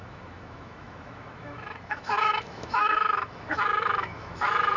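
Ruddy shelduck calling: four loud calls in a row, about one every 0.8 seconds, starting about two seconds in.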